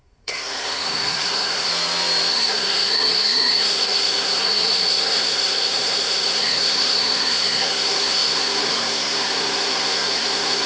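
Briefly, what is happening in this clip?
Cheap electric pressure washer switched on.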